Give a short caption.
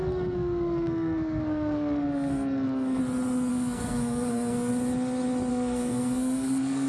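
Suzuki GSX-R600 inline-four sportbike engine heard from on board at speed, with wind rushing over the microphone.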